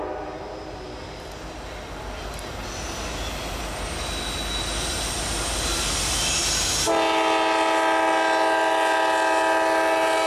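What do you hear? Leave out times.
A GE Dash 9-40CW freight locomotive's air horn sounds a long, a long, a short and a long blast, the standard grade-crossing signal.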